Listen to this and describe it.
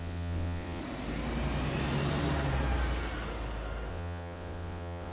Soundscapes > Urban
City bus engine and passenger transport vehicle. Low-frequency diesel engine rumble. Air-brake hiss during stopping, subtle vibrations from the chassis, tire noise rolling over asphalt. Occasional mechanical rattling and distant urban ambience such as traffic and wind. Recorded on iPhone 15 in Tampere. Recorded on iPhone 15 outdoors at a city bus stop on a busy urban street. Used for study project purposes.
public, bus, transportation